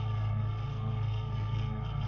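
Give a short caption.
Two-stroke engine of a stand-up Kawasaki Jet Ski running at speed.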